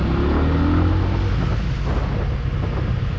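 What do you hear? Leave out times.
Benelli TNT 25 motorcycle's single-cylinder engine running under way with steady wind rush.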